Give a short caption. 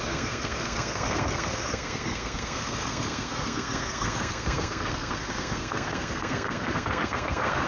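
Wind buffeting the microphone while riding a Yamaha Crypton S at cruising speed, with the small motorcycle's engine and road noise running steadily underneath.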